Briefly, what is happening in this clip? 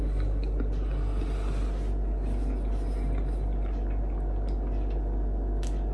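A person quietly chewing a mouthful of soft sponge cake, with a few faint mouth clicks, over a steady low hum.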